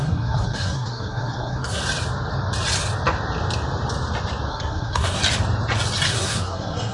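Plastering trowel scraping and smoothing wet cement render on a block wall, in a run of short, irregular strokes over a steady low rumble.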